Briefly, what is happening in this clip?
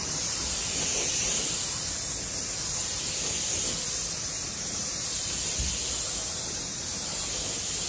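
Gravity-feed Anest Iwata spray gun hissing steadily as compressed air at about 2.4 bar atomises single-stage red paint, laying the light, fast first tack coat.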